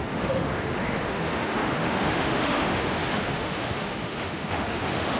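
Sea surf breaking and washing up a sandy beach: a steady rush of waves that swells a little toward the end.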